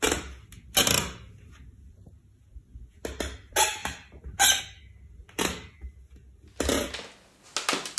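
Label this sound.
creaky floor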